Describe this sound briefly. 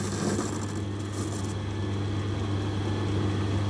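Metal lathe running with a steady motor hum while a carbide turning tool takes light 10-thou cuts off the soft steel end of a quick-change tool-post cam-lock spindle.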